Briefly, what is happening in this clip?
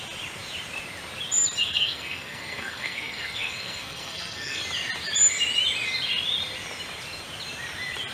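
A chorus of many small birds chirping and twittering at once.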